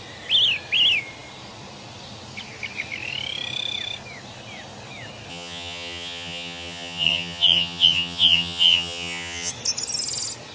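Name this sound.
bird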